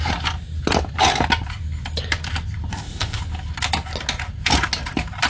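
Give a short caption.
Clicks, knocks and rattles of a plastic toy RC tank's hull being handled, as its battery compartment is worked open and the battery pack and its wire connector are pulled at by hand. The clicks are irregular.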